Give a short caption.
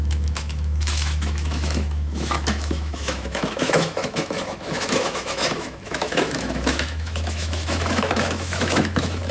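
Unboxing handling noise: a cardboard tray sliding out of its box and cardboard packaging being rubbed and scraped, with scattered light clicks and knocks.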